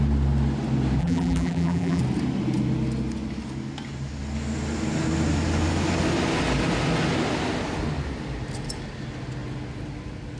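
A motor vehicle's engine running close by, its steady low hum swelling as it passes about halfway through and then fading away.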